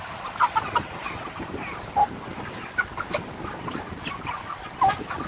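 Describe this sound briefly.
A dense flock of market-age broiler chickens clucking, with many short calls overlapping throughout. A steady low rumble runs underneath.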